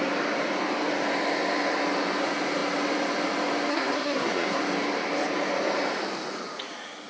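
Steady fan-like mechanical rush with a low constant hum from running machinery. It fades away over the last two seconds as a thin high whine slides down in pitch, like a motor spinning down.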